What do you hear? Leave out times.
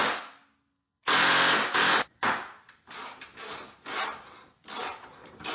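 Power ratchet on a socket extension run in short trigger pulls to undo the 10 mm bolts holding the 4Runner's fender and filler plate.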